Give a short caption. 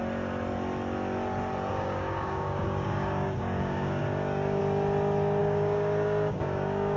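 Chevrolet El Camino's engine held at high revs through a long burnout.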